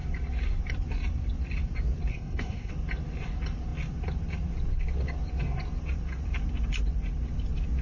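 Close-up chewing of a crispy fried egg roll with a chicken melt filling, small crunches of the fried wrapper and two sharper crunches, over a steady low hum.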